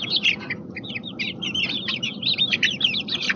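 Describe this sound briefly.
A flock of young chicks peeping continuously, many short high chirps overlapping, with a few sharp knocks among them.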